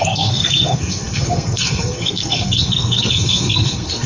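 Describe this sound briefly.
Birds chirping faintly, many short calls, over a low steady background, with a few scattered small clicks.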